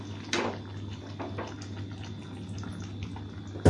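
Thin curry simmering in a pan while a plastic ladle stirs it: soft bubbling and liquid sloshing. There is a light knock about half a second in and a louder knock of the ladle against the pan near the end.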